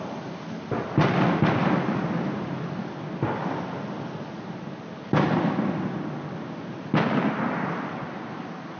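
Aerial fireworks shells bursting: about five sharp booms, each trailing off in a long rolling echo, the loudest a little past halfway.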